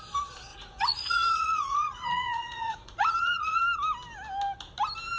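A husky-type dog wailing in four long drawn-out calls, each jumping up sharply in pitch and then sliding slowly down.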